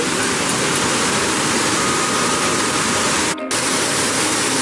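Steady rushing of an underground waterfall inside a cave, a loud even hiss of falling water, broken by a momentary gap about three seconds in.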